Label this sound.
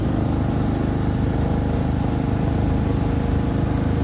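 lawn tractor engine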